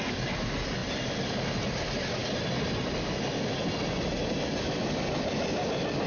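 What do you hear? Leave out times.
A freight train's cars rolling past close by: a steady rumble and clatter of steel wheels on the rails, going on without a break.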